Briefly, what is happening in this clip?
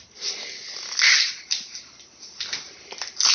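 Handling noise at a kitchen counter: a string of small clicks and rustles as containers are picked up and handled.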